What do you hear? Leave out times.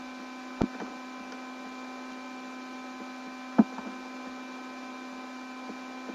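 A faint, steady hum made of several fixed tones, broken by scattered sharp clicks, some in quick pairs, that are the loudest sounds.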